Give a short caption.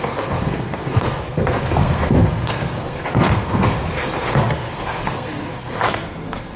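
Footsteps and shoe scuffs on a wooden sports-hall floor as two fencers step and circle, a handful of short, irregular footfalls over quiet room sound.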